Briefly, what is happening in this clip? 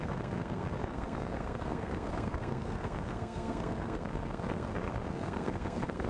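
Multirotor drone's electric motors and propellers, heard from its own on-board camera.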